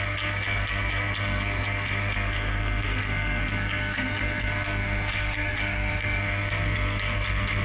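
Electric hair clipper running with a steady, faint buzzing hum as it is flicked up through short hair to blend a fade line. A regular light ticking runs alongside it.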